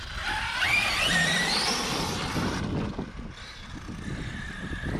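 Arrma Mojave 6S EXB RC truck's electric motor whining as it drives over rough desert dirt, over a steady low rumble. About a second in, the whine wavers and climbs in pitch under acceleration, then drops away before the three-second mark.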